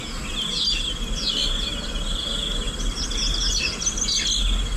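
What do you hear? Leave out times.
Small birds chirping over and over.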